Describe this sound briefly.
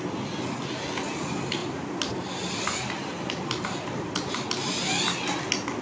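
Small remote control toy car driving across a hard polished floor: its electric motor and gears whirring, coming and going as it moves, with scattered sharp clicks and ticks.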